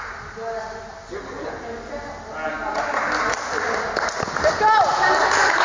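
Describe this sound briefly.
Volleyball being played in a sports hall: players shout calls, and the ball thuds off hands and the hard floor in bursts, all echoing in the large hall.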